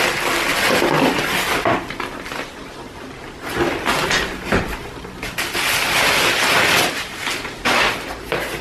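Bubble wrap rustling and crinkling as a cardboard camera box is pulled out of it, then cardboard boxes handled and set down on a table, with several sharp knocks, the loudest about a second in.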